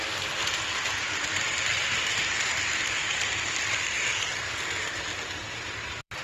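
Varney HO scale Northern steam locomotive and its passenger cars running on model track: a steady rushing whir of the small motor and metal wheels on the rails. The sound cuts out for a split second about five and a half seconds in.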